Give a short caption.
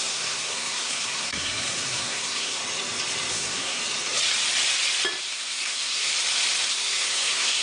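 Chicken pieces frying in a frying pan.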